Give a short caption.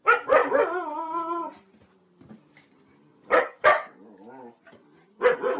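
Siberian husky barking in irregular bouts, some barks drawn out into longer wavering calls.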